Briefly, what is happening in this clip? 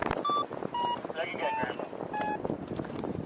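Paragliding variometer beeping in a steady stream of short, evenly spaced tones, the sign of the glider climbing in lift.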